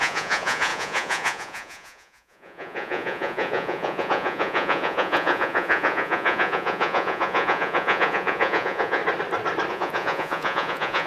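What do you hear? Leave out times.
Sierra Railway No. 28, a Baldwin 2-8-0 steam locomotive, working hard with a fast, steady exhaust beat, growing louder as it approaches.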